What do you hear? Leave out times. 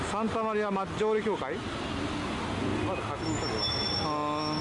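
Rome city-street traffic noise: cars passing and engines running, with voices in the street.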